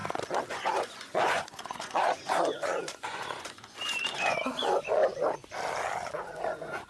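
Several dogs barking in short, irregular bursts. A brief high warbling tone comes about three and a half seconds in.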